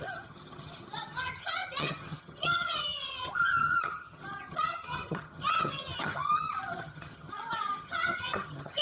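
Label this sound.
children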